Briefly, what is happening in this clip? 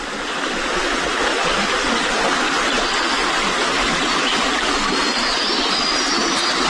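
Steady rushing of a flowing stream.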